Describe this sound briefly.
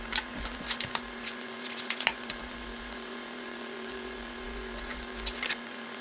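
Photo prints being picked up, shuffled and set down on a tabletop: scattered light clicks and paper rustles in short clusters, over a steady low hum.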